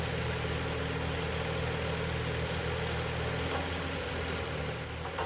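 Kubota KX040 mini excavator's diesel engine running steadily while the boom and arm are worked hydraulically. The engine note shifts slightly about three and a half seconds in, and there is one short knock near the end.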